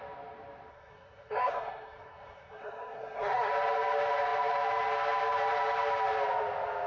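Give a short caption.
Steam locomotive's whistle sounding a chord of several tones in blasts.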